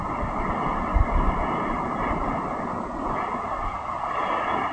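A person blowing into a dry-grass tinder nest to coax a smouldering ember into flame: a breathy rushing in two long, steady breaths that stop about four and a half seconds in.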